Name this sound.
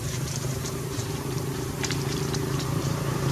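engine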